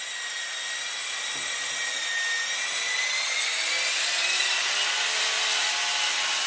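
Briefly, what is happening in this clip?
Electric hammer drill running continuously, a high motor whine over steady noise.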